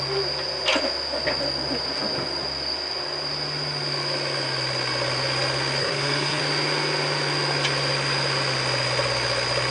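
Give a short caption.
Mini excavator's diesel engine running under hydraulic load as it digs and swings sand.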